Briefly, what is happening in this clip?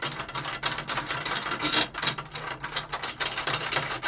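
Metal tension rods being unscrewed from the lugs of a Sonor tom and lifted out of the hoop, with a continuous irregular clicking and rattling of threads, rods and rim.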